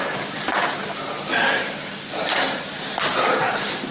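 Heavy, effortful breathing of men working through kettlebell Turkish get-ups: a few loud exhales about a second apart. Two sharp knocks come through, one just under a second in and one a little past three seconds.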